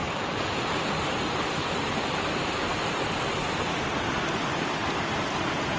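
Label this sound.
river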